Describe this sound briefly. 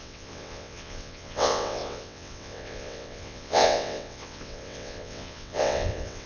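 A cyclist's heavy breathing close to the microphone.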